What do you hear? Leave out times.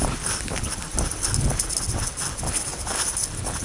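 Footsteps walking along a dry dirt trail through dead grass, a steady walking rhythm of soft scuffs with a light high rustle over it.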